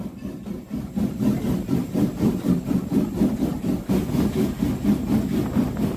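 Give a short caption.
Steam whistle of Norfolk & Western No. 475, a 4-8-0 steam locomotive, sounding the grade-crossing signal: two long blasts, a short one, and a final long one. Under and after the whistle the moving train keeps up a steady rhythmic chuffing and rumbling.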